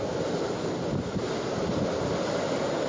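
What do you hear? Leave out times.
Typhoon-driven storm surf breaking and churning against a seawall, with strong wind buffeting the microphone.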